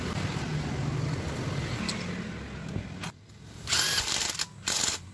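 A motor vehicle engine running in the background, its low hum shifting in pitch, then two short bursts of hiss about three and a half and four and a half seconds in.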